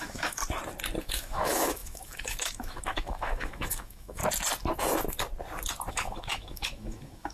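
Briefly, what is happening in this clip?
Close-miked eating sounds: chewing and biting with many small crisp clicks, and noodles slurped from a bowl a couple of times.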